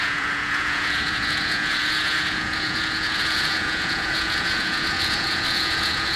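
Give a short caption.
Wind rushing over the microphone of a Yamaha TW200 motorcycle riding along a road at speed, with the engine's hum faintly beneath. The wind swells briefly a couple of times.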